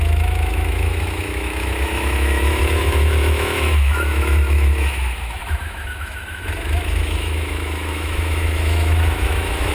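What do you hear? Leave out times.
A 9 hp go-kart engine heard from onboard, lapping a track: its pitch climbs along each straight and drops sharply into each corner, over a heavy low rumble.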